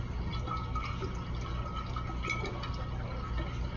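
A marker swished around in water inside a glass jar: faint sloshing of the water, with a few light clicks of the marker against the glass.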